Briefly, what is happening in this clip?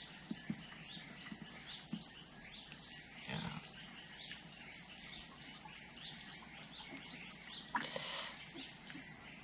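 Steady high-pitched drone of insects from the riverside rainforest.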